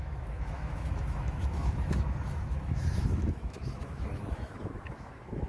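Low rumble and handling noise on a handheld camera's microphone as it is carried out of the car, with a few light knocks and clicks. The rumble eases a little past halfway.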